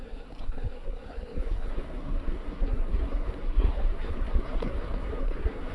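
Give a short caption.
Begode Hero electric unicycle being ridden over rough asphalt: a steady low rumble of wind and tyre noise, with a faint motor whine under it and three sharp knocks spread through the ride.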